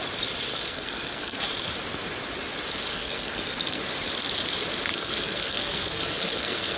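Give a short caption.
Steady heavy rain falling and splashing, an even hiss with a few sharper drop ticks here and there.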